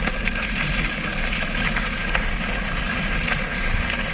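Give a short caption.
Bicycle ridden over a rough, stony sand track: steady crackling and rattling of tyres and bike over stones, with a low buffeting rumble and a thin steady high tone.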